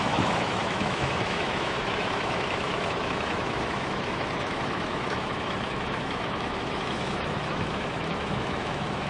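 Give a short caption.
5.4-litre V8 gas engine of a 2002 Ford F350 Super Duty pickup running at idle.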